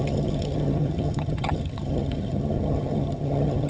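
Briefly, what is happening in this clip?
Mountain bike rolling fast down a rocky dirt trail: a steady low rush of wind and tyre rumble, with sharp rattles and clacks from the bike as it hits bumps several times.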